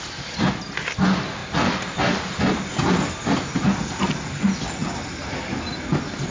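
Steam locomotive's exhaust chuffing in regular beats, about two a second, as it works along the line; the beats grow weaker about four and a half seconds in.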